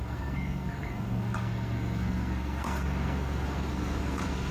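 Tennis rally: a tennis ball hit and bouncing, heard as three sharp pops about a second and a half apart, the middle one the loudest, over a steady low hum.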